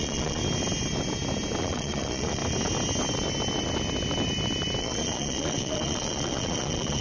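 Toy infrared RC helicopter's small electric motors and rotor blades running at speed while it is held down on a table: a loud, steady whirring with a high motor whine that edges up slightly about five seconds in.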